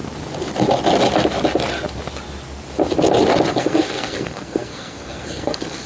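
Kitchen knife cutting fresh pineapple on a wooden cutting board: a few faint knocks of the blade against the board, then a longer crunching cut through the fruit about two and a half seconds in.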